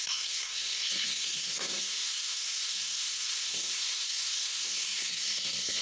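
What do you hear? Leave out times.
Sliced beef and onions sizzling steadily in a hot steel wok, stirred and scraped with a metal wok spatula.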